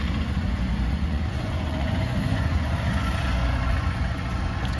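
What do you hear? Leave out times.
An engine running steadily at idle, a low, even hum throughout.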